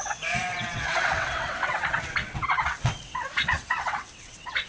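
A farm animal's drawn-out call lasting about two seconds, followed by a few scattered knocks.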